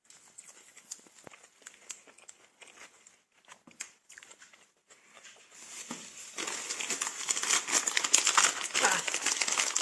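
Plastic grocery bags and packaging crinkling as they are handled. The crinkling is faint at first and grows much louder and denser from about five and a half seconds in.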